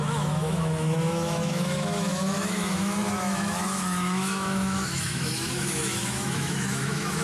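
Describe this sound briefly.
Stock car engines racing on a dirt track, several cars at once, their revs rising and falling as they power through the corners.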